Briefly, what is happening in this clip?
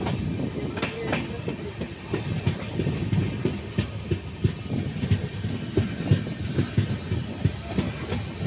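Passenger coaches running at speed, heard from an open coach doorway: steady wheel-and-rail running noise with rapid clicks over the track and rushing air.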